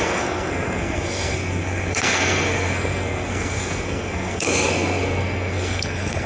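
Three sharp, echoing clacks about two and a half seconds apart, over a steady low hum: a ceremonial honor guard's boots striking a hard floor in slow, stamped march during the changing of the guard.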